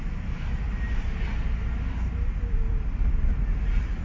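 Car in motion heard from inside its cabin: a steady low rumble of road and engine noise.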